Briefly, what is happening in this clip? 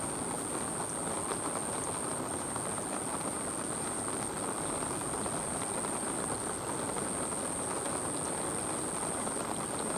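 Steady rushing of water pouring from a zoo rain tower.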